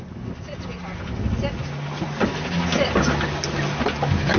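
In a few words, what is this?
wind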